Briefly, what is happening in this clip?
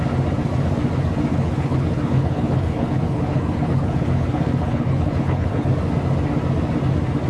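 Steady low hum of a ship's engine heard from on board, a drone of several even low tones that does not change.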